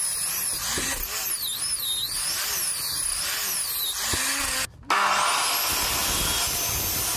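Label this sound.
power tool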